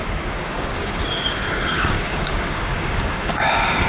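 A person sipping coffee from a mug, with a short breathy exhale about three and a half seconds in, over quiet forest background with a faint high bird trill.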